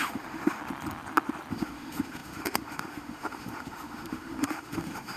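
Irregular knocks, clatter and scuffing of a mini dirt bike being wrestled on a steep dirt slope as it tips over.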